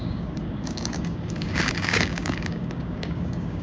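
A small plastic sachet crinkling as it is handled and snipped open with scissors, with scattered light clicks and a louder burst of crinkling about two seconds in.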